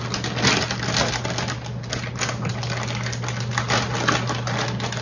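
Crinkly plastic bag being handled and pulled about, giving a rapid, uneven run of small crackles and clicks.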